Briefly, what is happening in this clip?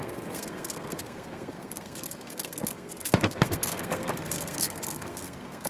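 Fireworks display.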